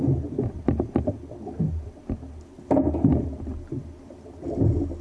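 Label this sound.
water on hull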